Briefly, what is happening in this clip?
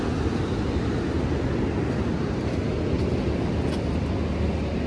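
Steady outdoor rumble of wind and ocean surf.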